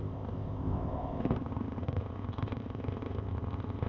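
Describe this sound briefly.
Off-road motorbike engine running under way along a dirt track, heard from the bike itself.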